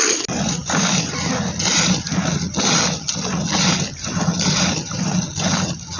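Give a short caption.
Hand-milking a cow into a stainless steel milk can.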